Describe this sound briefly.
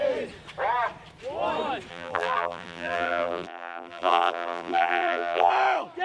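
A group of military trainees shouting together in loud, overlapping yells, in quick repeated bursts.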